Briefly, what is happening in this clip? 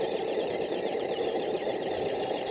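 Several radio-controlled scale trucks racing across gravel: a steady rough crunching of tyres on gravel, mixed with a faint wavering whine from their electric motors and gears.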